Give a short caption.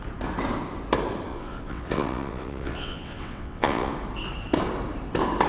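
Tennis balls struck by rackets in a volley rally.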